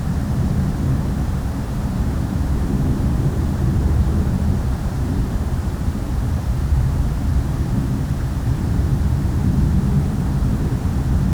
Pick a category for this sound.
Soundscapes > Nature